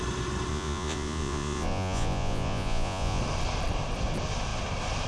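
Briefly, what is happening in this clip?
An old Claas combine harvester's engine runs steadily while harvesting.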